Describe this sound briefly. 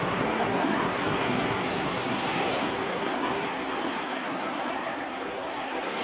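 Stormy sea surf breaking on a pebble beach.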